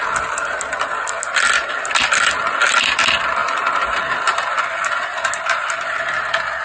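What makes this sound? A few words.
marbles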